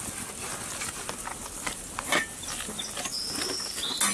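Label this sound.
spoon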